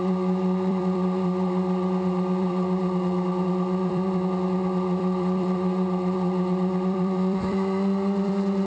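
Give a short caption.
Multirotor drone's electric motors and propellers giving a loud, steady hum, heard from a camera mounted on the drone's frame.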